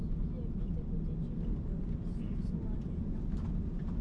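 Steady low rumble inside the cabin of an Airbus A330-900neo airliner taxiing slowly after landing, with faint passenger chatter in the background.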